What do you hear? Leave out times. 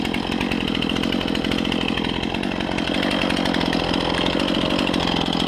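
Two-stroke chainsaw running at high revs under load, cutting wood.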